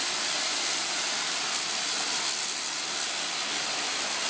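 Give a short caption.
Propeller plane engine at takeoff power, a steady loud drone with a faint steady whine.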